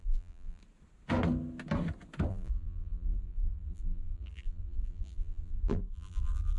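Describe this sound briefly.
A few sharp knocks and a short rustle.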